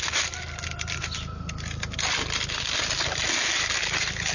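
Packaging of a router bit set being handled and torn open: continuous crinkling and tearing.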